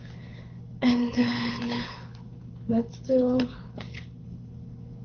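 A woman's voice humming a few short held notes without words, about one and three seconds in. Faint clicks of paper and stickers being handled sit under a steady low background hum.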